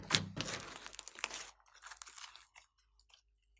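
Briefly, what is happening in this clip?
Hands squeezing, folding and stretching a large lump of glossy slime mixed with other slimes, giving clusters of sticky crackles and pops.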